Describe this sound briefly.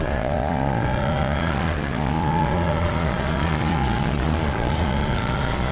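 2017 Suzuki SV650's 645 cc V-twin engine through its stock exhaust, ridden on the road and accelerating through the gears. The engine note rises again and again, dropping back at each upshift.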